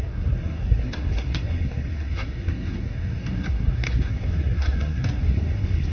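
Small hard plastic Paw Patrol toys clicking and clacking irregularly as they are handled and fitted together, a dozen or so sharp little clicks.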